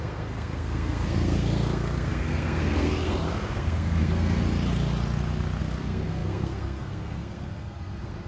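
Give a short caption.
Road vehicles passing.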